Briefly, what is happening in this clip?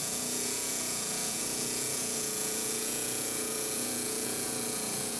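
Lortone TS-10 10-inch lapidary trim saw's diamond blade grinding steadily through a small piece of very hard aquamarine, a loud hiss over the motor's hum.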